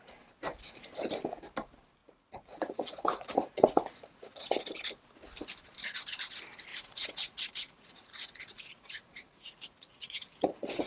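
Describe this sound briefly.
Piston rings being pressed into the grooves of a chainsaw piston by hand and checked for free movement: small, irregular metal clicks and scraping.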